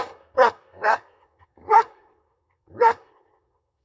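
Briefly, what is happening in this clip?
Young long-coated German Shepherd barking repeatedly at close range, in short barks that come singly or in quick runs of two to four.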